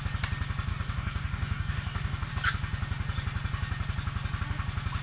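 Single-cylinder diesel engine of a two-wheel farm tractor (se kang) running steadily, a fast even thumping of about nine beats a second. Two faint clicks sound over it.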